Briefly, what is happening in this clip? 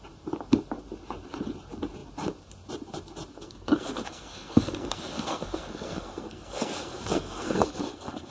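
Shoe polishing by hand: irregular rubbing and brushing strokes on leather, with scattered light clicks.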